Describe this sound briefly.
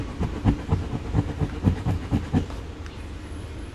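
Gloved fingertip rubbing hard back and forth over TPU-laminated 840D fabric in an abrasion test.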